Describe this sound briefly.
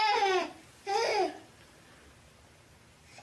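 A baby laughing in fits of short, rapid laughs.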